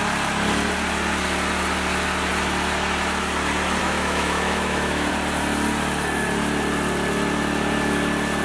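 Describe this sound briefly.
Small engine of a mini tractor running steadily under load while driving through mud.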